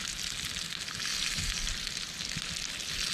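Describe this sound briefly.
Food frying in a pan, a steady sizzle with scattered pops and crackles.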